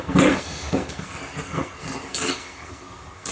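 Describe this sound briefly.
Small screws and metal mounting hardware being removed and handled by hand at a wall electrical box, making irregular clicking, scraping and rattling.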